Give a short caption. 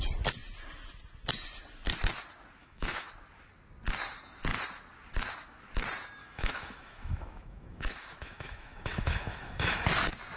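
Rapid gunfire from a Grand Power Stribog 9mm pistol-caliber carbine, shot after shot, mostly in quick double taps, with short pauses between strings.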